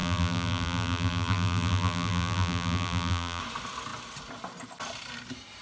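1953 Boxford metal lathe running with a steady electric-motor hum, switched off about three seconds in, then coasting quietly to a stop.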